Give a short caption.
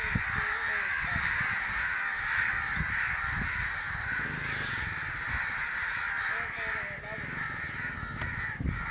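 A continuous, dense chorus of many birds calling outdoors.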